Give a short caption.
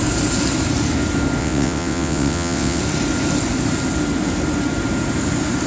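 A ferry's engines running with a steady low rumble.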